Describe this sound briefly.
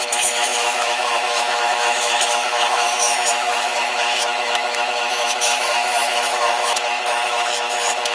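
Ridgid oscillating spindle sander running with its smallest spindle fitted, sanding the edges and contours of a 2x4 wood workpiece pressed against the drum.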